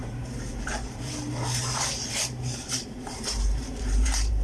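Packaging of a small gift pouch rustling and crinkling as it is handled and pried open by hand, in several short separate crackles and scrapes, with a low rumble from handling near the end.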